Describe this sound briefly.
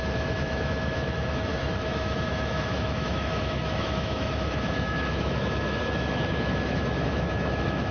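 Helicopter in flight heard from inside the cabin: a steady, loud drone of engine and rotor with a few steady whining tones above it.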